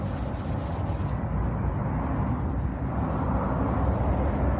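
Steady hand rubbing on the Peugeot 203's freshly painted front wing, back-and-forth strokes with a pad to take out a paint run, heard over a continuous low rumble.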